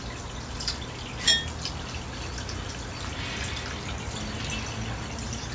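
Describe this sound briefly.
Northwestern crow pecking peanuts from a ceramic dish.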